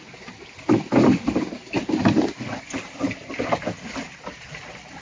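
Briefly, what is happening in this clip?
Cairn terrier wading in a plastic kiddie pool, sloshing water and snuffling as it feels for its sunken bone.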